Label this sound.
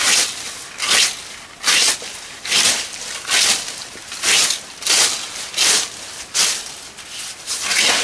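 rake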